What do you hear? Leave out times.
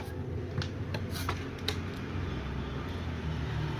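Low steady rumble with scattered sharp clicks and crunches: cats eating dry kibble from clear plastic tubs.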